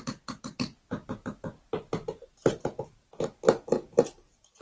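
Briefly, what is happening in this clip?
Handling noise from a new Nike Mercurial Vapor 16 Elite football boot turned over in its tissue-lined box.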